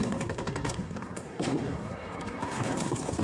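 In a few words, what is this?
machine gun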